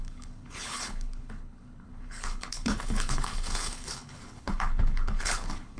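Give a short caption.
Upper Deck Series 1 hockey card packs being torn open by hand, the wrappers ripping and crinkling in a run of irregular rasps.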